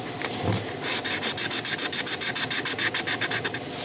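Sharpie permanent marker colouring in a solid area on sketchbook paper, rubbed rapidly back and forth: a fast, even run of strokes, about nine a second, starting about a second in and stopping just before the end.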